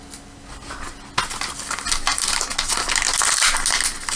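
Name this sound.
card wrapper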